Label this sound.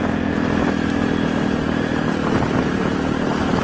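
waterfall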